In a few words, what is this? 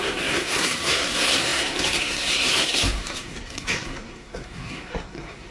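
packaging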